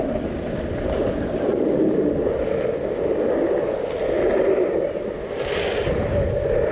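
Longboard wheels rolling fast down a concrete road, a steady rushing roar, with wind buffeting the microphone; a short, brighter hiss about five and a half seconds in.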